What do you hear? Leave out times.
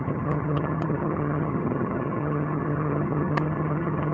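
Helicopter running while parked on the ground: a steady turbine-and-rotor drone with a strong low hum. A few faint clicks sound over it.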